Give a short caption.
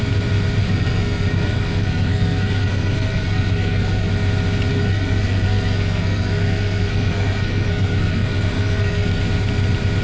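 Helicopter engine and rotor noise: a steady drone with a strong low hum and several steady whining tones above it.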